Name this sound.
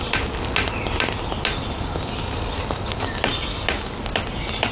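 wood chopping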